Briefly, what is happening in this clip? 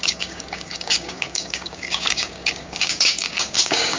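Close-miked eating.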